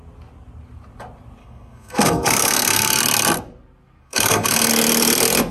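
Cordless impact driver driving a screw into a wooden post: two runs of about a second and a half each, starting about two seconds in, then a short burst near the end.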